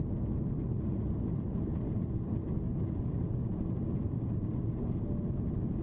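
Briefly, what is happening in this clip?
Steady, mostly low-pitched cabin noise inside a Boeing 777-300ER in its climb: the GE90-115B engines at climb thrust and airflow over the fuselage, unchanging throughout.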